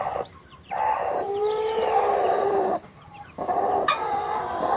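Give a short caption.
Hens clucking and calling on and off, a series of drawn-out calls that rise and fall in pitch.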